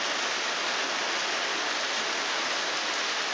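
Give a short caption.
Heavy typhoon downpour: a loud, steady, even hiss of rain pelting onto shrub leaves and the ground.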